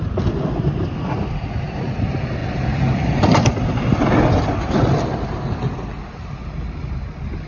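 Blizzard wind buffeting the microphone, with a rumble throughout. A car drives past close by about halfway through, making the loudest part.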